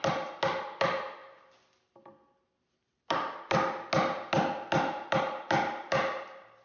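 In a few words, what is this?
angle grinder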